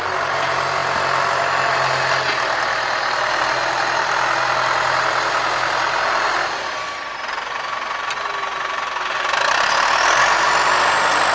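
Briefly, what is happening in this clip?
Diesel farm tractor running under load as it drags a tillage implement through the soil. The engine noise swells and eases several times, with a high whine that rises and falls in pitch.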